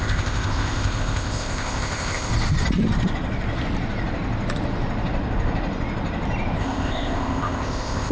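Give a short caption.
A passing motorboat's engine running with a steady low hum across the water.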